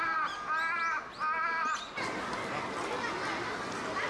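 A crow cawing three times in quick succession, each caw short and evenly pitched, followed by the murmur of visitors' voices.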